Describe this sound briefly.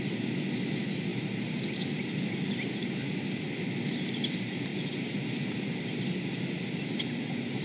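Frogs calling in a continuous rhythmic chorus beside a river, under a steady high-pitched trill.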